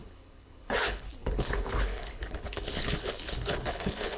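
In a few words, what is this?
shrink wrap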